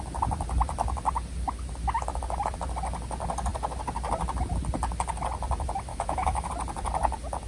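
Guinea pigs rumbling in a dominance fight: a rapid pulsing buzz that comes in repeated bouts, with a few sharper clicks among them.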